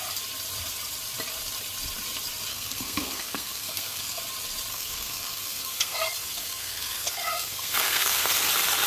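Lamb shoulder chops sizzling as they sear in a frying pan, a steady hiss with a few light clicks of a utensil against the pan. The sizzle becomes louder and closer from about seven and a half seconds in.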